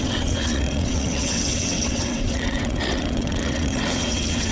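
Shimano Stradic Ci4 1000-size spinning reel being cranked to retrieve line, its gears ticking, over a steady low rumble and hum.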